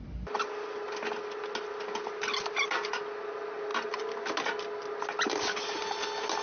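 Laundry being loaded by hand into a top-loading washing machine: clothes handled and dropped into the drum, with a scattered series of light knocks and clicks against the machine over a faint steady hum.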